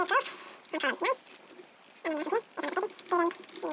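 An animal making a series of short, high-pitched whining cries, each a fraction of a second long, roughly one or two a second.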